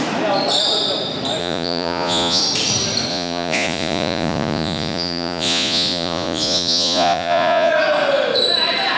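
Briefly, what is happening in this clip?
Basketball game in a large echoing gym: the ball bouncing on the hardwood court, footsteps and short sharp knocks, and players calling and shouting indistinctly throughout.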